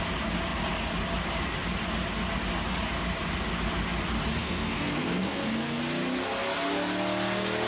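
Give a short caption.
Ford 289 small-block V8 racing engine run on an engine dyno: it runs steadily.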